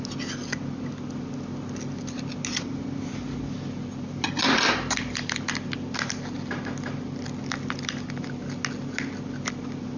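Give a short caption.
Small, sharp clicks and scrapes of hand-handling a disassembled high-security lock and its tiny metal pins.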